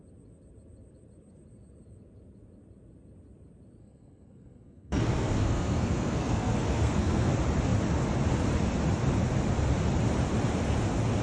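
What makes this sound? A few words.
rushing water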